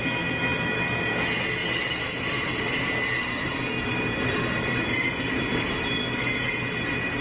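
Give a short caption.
Railroad passenger cars rolling slowly past, their steel wheels squealing on the rail with steady high-pitched tones over a constant rolling noise and some clacking over rail joints.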